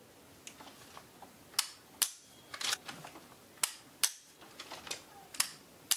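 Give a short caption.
Metallic clicks of an AR-15 being dry-fired over and over: the safety selector snapping off, the hammer falling on an empty chamber, and the charging handle racked to reset the trigger.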